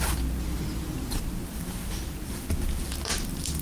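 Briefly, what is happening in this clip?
Slime thickly loaded with Snow Wonder instant snow squeezed in the hand, giving soft squishes and small crackling clicks.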